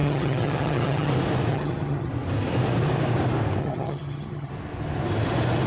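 Toyota Sequoia's V8 engine running as the truck creeps forward onto leveling rocks; the sound dips about four seconds in, then comes back up.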